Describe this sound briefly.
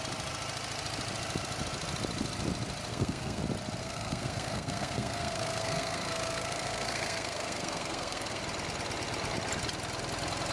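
Ural M67-36 sidecar motorcycle's air-cooled flat-twin engine idling steadily.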